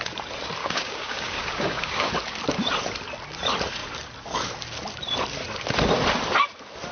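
Dogs whining and yipping excitedly over water splashing as retrievers swim in a pool; the sound is loudest near the end, then drops off suddenly.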